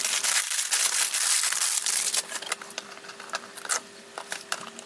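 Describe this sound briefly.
Clear plastic bags and bubble wrap crinkling and rustling in irregular bursts as packaged goods are unwrapped by hand.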